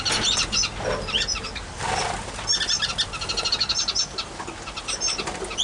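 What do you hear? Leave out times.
Aviary finches and canaries chirping with short, high calls, with wings flapping as birds fly between perches.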